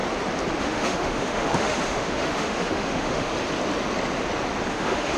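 Rocky mountain stream running over shallow riffles and rocks: a steady, even rush of water.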